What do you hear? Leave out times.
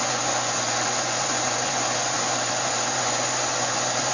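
Steam locomotive letting off steam.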